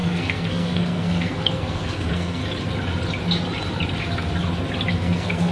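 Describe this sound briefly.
Aquarium water bubbling, with many small pops and drips from rising air bubbles, over a steady low hum.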